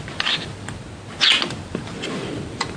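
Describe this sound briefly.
Small hard-plastic Playmobil desk parts handled in the fingers.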